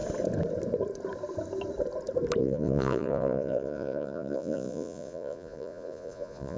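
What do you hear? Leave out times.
Scuba diving heard through an underwater camera: a loud, muffled low rumble of water with several gurgling bursts of a diver's exhaled regulator bubbles.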